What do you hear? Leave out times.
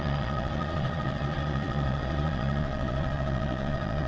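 Helicopter engine and rotor heard from inside the cabin, loud and steady: a rapid rotor chop under several high whine tones that shift slightly in pitch a couple of times.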